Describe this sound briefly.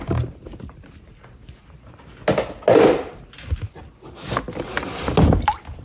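Hollow knocks and thuds of plastic containers being handled and set down.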